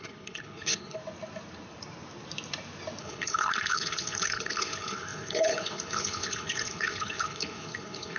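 Water dripping and trickling: a few faint drips at first, then busier drips from about three seconds in, with one sharper drip about five seconds in.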